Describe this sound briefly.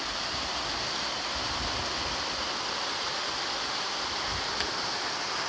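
Heavy rain pouring steadily onto paving and grass, a dense even hiss.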